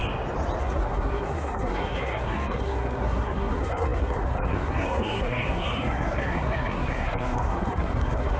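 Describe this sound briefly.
Small birds chirping again and again among trees, over a steady background hiss and low rumble of outdoor ambience.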